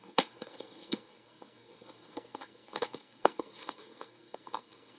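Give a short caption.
Scattered sharp clicks, snips and crinkles of doll packaging being worked at by hand with scissors, cutting the cardboard and plastic fastenings that hold the doll in its box.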